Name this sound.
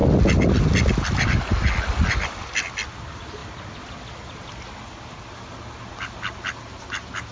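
duck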